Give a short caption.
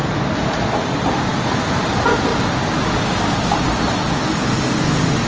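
Steady low background rumble.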